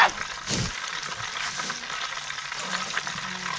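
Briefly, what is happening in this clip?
Tilapia frying in hot oil: a steady sizzle, with a few sharp knocks.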